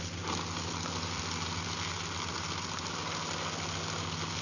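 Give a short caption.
Garden hose spraying a fanned stream of water onto leaves and soil: a steady hiss and splash.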